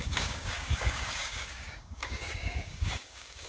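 Tall green crop rustling and swishing under footsteps as someone wades through it, with wind rumbling on the microphone.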